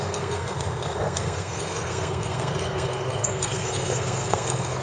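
Steady outdoor insect chirring, with a few faint clicks scattered through it.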